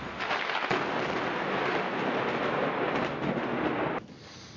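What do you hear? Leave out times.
Thunder from lightning strikes over rain.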